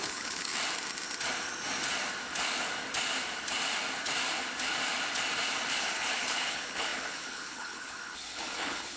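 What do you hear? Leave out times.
Pere Marquette 1225, a 2-8-4 Berkshire steam locomotive, passing close: a loud steady rush of steam and running gear with repeated sharp clanks.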